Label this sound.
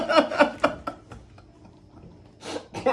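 laughter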